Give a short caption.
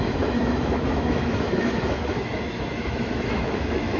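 Freight train of mostly empty container flat wagons rolling past close by, wheels clattering irregularly on the rails. A steady tone runs under the clatter and breaks off now and then.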